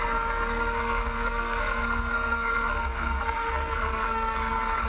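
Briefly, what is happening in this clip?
Racing kart's two-stroke engine heard from onboard, revs rising and falling through a series of corners.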